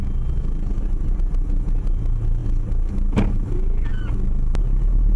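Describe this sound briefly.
City bus's engine running as it pulls past very close, heard through a dashcam inside a stopped car.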